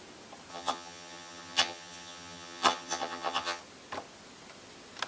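Small sharp clicks and taps of a screwdriver and plastic parts as a laptop's speaker assembly is worked loose, scattered single clicks with a quick run of about eight clicks around two and a half to three and a half seconds in.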